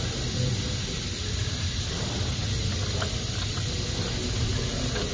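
Steady hiss with a low hum underneath. Near the end come a few faint clicks as 12-point bolts are handled at the injector-cup removal tool.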